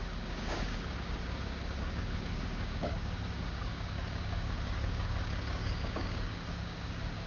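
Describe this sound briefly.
Off-road 4x4 engine running steadily, with a few sharp knocks and clicks scattered through.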